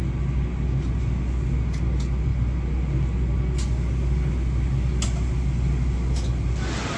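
Steady low rumble inside an ICE 2 high-speed train carriage as it rolls into a station, with a few faint ticks. About seven seconds in it gives way to a quieter station-platform hiss.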